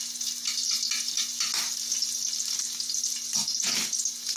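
Chopped garlic sizzling and crackling in hot oil in a wok as it starts to sauté, with a few louder scrapes of the spatula stirring it, about two seconds in and again near the end.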